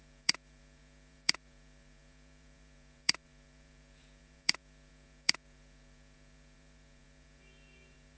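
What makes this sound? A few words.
computer mouse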